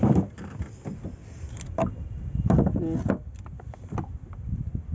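Irregular knocks and thuds on a wooden boat's planking while a fishing longline is handled over the side, with a steady low rumble underneath.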